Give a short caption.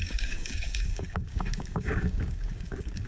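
Underwater sound picked up through a camera's waterproof housing during a spearfishing dive: a low rumble of moving water with scattered knocks and clicks.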